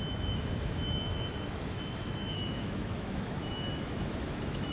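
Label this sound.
traffic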